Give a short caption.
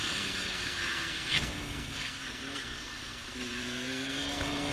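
Motorcycle engine heard from the rider's own bike.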